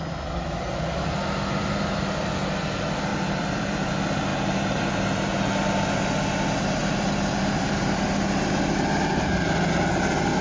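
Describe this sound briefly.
Fendt tractor's diesel engine running under load while its front-mounted silage blade pushes chopped grass across a silage clamp, with a faint high whine above the engine.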